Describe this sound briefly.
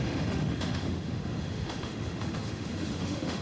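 Freight train cars rolling past close by: a steady rumble of wheels on rail with rapid clickety-clack as the wheels cross rail joints, and faint metallic wheel squeal coming and going.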